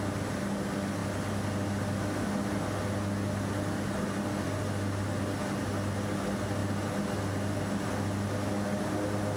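De Havilland Twin Otter's turboprop engines and propellers running steadily during the descent to land: a low, even drone with a slight pulsing in its hum, heard from inside the cabin.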